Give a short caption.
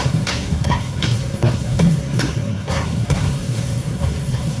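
Food frying in a pan on a stovetop.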